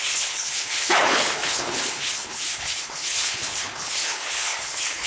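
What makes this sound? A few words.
body file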